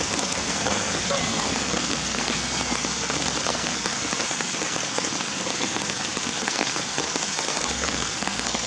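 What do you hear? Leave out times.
Heavy rain falling steadily, an even unbroken hiss throughout.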